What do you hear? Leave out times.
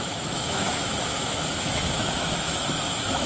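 Steady rushing of a waterfall's falling water, an even roar without let-up.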